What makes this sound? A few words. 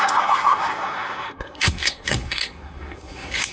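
laughter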